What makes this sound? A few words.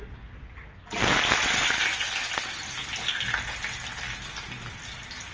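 frying oil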